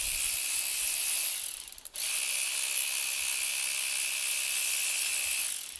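A power ratchet runs continuously, spinning the forcing screw of a harmonic balancer puller out of the pulled balancer. It makes a steady whir with a high whine, in two long runs with a brief pause about two seconds in.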